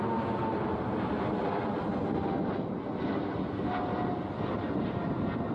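Boeing 777-300ER's twin GE90-115B turbofans at climb power as the jet passes low overhead after takeoff. A loud, steady jet rumble with a faint whine that falls in pitch as the aircraft goes by.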